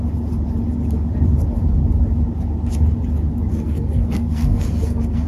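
Nylon paracord rustling and scraping against fingers and the knotted collar as it is drawn into a square knot, a few soft rustles over a steady low hum.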